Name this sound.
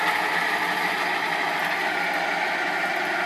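sawmill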